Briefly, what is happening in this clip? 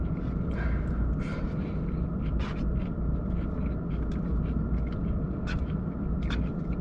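Steady low rumble in a car cabin, with a few short sniffles from a woman wiping away tears.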